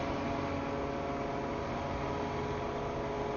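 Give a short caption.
Forklift engine running, revving up in short spells as it lifts and carries a heavy dished tank head, over a steady machine hum with several held tones.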